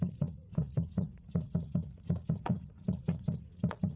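A drum beaten in a fast steady rhythm, about five low thumps a second with alternating strong and weaker strokes.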